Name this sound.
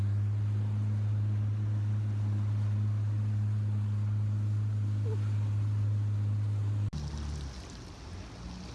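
jet ski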